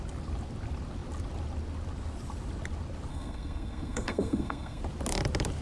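Handling noise aboard a plastic fishing kayak over a low, steady rumble. A few sharp knocks come about four seconds in, then a short splash as the hand holding the fish goes into the water to release it.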